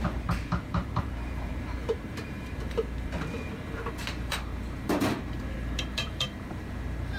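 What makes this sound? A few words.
frying pan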